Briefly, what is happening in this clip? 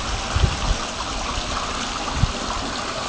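Steady soft trickle of running water at a rock pool, with a few faint low thumps.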